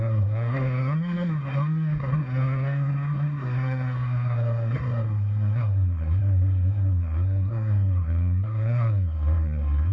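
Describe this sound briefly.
Yamaha YZ85's two-stroke single-cylinder engine running under load, revving up and dropping back again and again as the throttle is worked, heard from on board the bike.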